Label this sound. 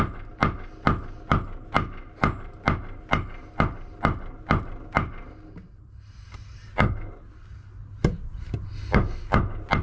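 hammer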